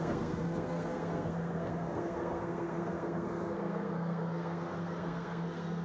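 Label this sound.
engine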